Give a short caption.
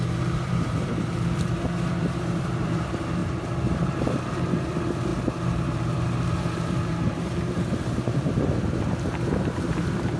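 Speedboat outboard engines running steadily at speed, with water rushing and splashing against the hull and wind on the microphone.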